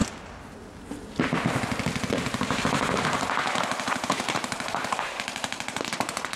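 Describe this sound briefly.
Paintball markers firing: a few single shots.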